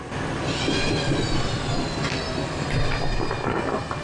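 A steady, high mechanical whine, then a loud deep rumble about three seconds in, as a mud-stuck Toyota FJ Cruiser is recovered on a line.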